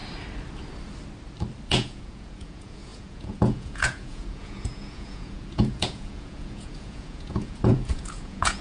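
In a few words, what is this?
placer tool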